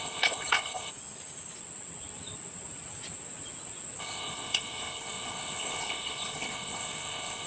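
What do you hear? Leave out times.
Insects making a steady, high-pitched drone.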